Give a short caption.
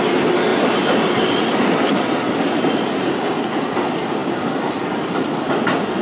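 New York subway trains, an R68 B express and an R160 Q local, pulling out together on adjacent tracks: a steady rumble of wheels and motors.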